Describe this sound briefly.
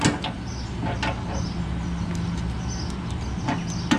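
A steady low hum with a few sharp metallic clicks as a hex key works the brass service valves of an air-conditioner's outdoor unit.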